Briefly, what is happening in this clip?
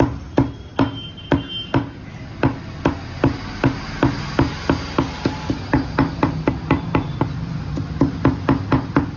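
Raw chicken being chopped with a large knife on a wooden log block.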